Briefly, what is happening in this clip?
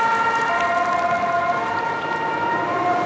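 Ambulance siren.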